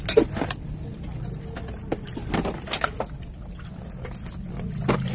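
Dishwashing in a stainless-steel sink: scattered light clinks and knocks of a pot, a glass lid and plastic plates being handled and set down, over faint running tap water.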